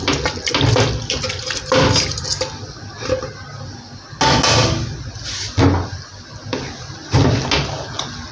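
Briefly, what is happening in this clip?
Stock with pieces of meat and fish poured from one pot into a pot of chopped leafy vegetables, with knocks of pot and spoon as it lands.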